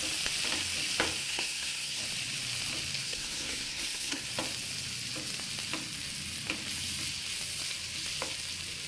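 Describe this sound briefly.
Onions, green chillies, leafy herbs and ginger-garlic paste sizzling in hot oil and ghee in a frying pan, the paste being fried until its raw smell goes. A steel ladle stirs and scrapes the pan, giving scattered clicks and taps, and the sizzle slowly fades.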